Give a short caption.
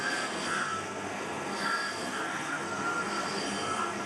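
Sloyd knife whittling a pine Dala horse blank.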